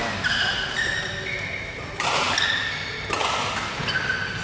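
Badminton rackets striking shuttlecocks, a few sharp hits about a second apart, with court shoes squeaking on the court mats, echoing in a large sports hall.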